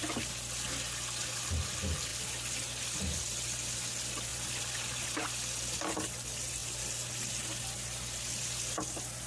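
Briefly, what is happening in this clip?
Steady running water, as from a tap at a sink, over a low steady hum, with a dozen short, sharp knocks scattered through it.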